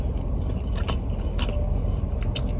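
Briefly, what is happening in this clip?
A person chewing a mouthful of a Popeyes fried chicken sandwich close to the microphone, with a handful of sharp crunches and mouth clicks spread through the chewing. A steady low rumble runs underneath.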